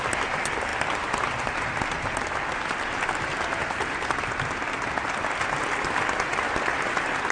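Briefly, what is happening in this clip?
Crowd applauding steadily: a dense, even clatter of many hands clapping, with a few louder single claps standing out now and then.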